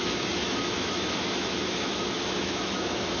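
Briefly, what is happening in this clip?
KOKS Megavac 8000 vacuum truck running at full suction: a loud, steady rush of air and dry nickel ore being drawn into a corrugated suction hose, over the steady hum of the truck's vacuum machinery.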